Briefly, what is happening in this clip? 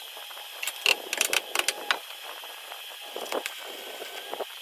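Stick (arc) welding on car body steel: the electrode's arc crackles and hisses as it welds the apron to the tie member.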